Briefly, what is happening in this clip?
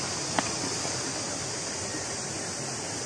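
Steady high-pitched insect chorus droning without pause.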